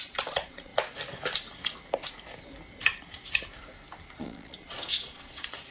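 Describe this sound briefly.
Close-up eating sounds of a person chewing braised fish: wet mouth smacks and sharp clicks at an irregular pace.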